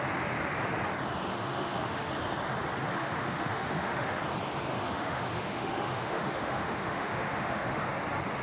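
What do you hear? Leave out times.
Waterfall: a steady rush of water falling over rocks into a pool.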